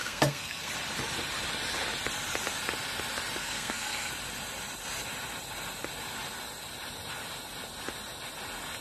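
Handheld micro torch burning with a steady hiss, its blue flame heating a thin steel pick blank held in a vise to red heat for a hot bend. One small knock sounds under half a second in.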